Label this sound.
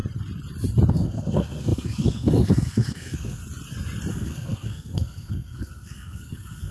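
wind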